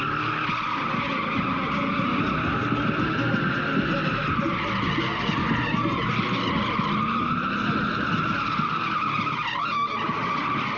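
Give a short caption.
Car drifting, its tyres squealing continuously with a pitch that wavers slowly up and down, over the engine's steady noise.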